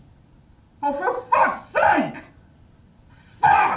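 A dog barking, played back over cinema speakers: three quick barks in a row, then one more near the end.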